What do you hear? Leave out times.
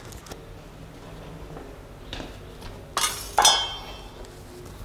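A large cardboard box being handled on a glass tabletop: irregular knocks, thuds and scrapes as it is shifted about and worked open.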